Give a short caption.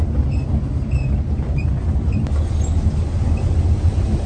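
Steady low engine rumble from a moving motor vehicle, even and unbroken, with faint short high chirps scattered over it.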